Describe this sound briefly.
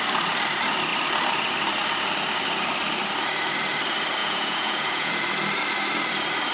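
Makita 18V brushless drill driver boring a 1-1/8-inch spade bit into a thick wooden beam, its motor running steadily under load with a whine that wavers slightly as the bit cuts.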